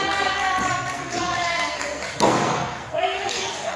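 Raised voices shouting in a large hall, drawn-out and continuous. A sharp thud lands about two and a half seconds in, with another near the end.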